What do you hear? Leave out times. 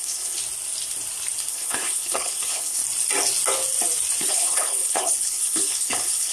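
Sliced onion and garlic sizzling steadily in hot oil in a nonstick wok.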